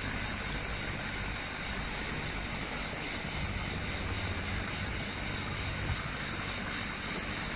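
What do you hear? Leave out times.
A small boat motoring slowly across calm water: a steady low engine hum with water washing close by. A steady high-pitched buzz runs over it.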